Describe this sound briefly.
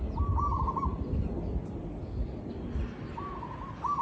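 Zebra dove cooing.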